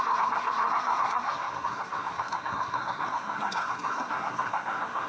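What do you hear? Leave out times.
Hornby BR Standard Class 9F 2-10-0 model steam locomotive's DCC sound decoder (Wheeltappers sound file) playing steam exhaust chuffs through the model's small speaker as it runs, a quick, even beat.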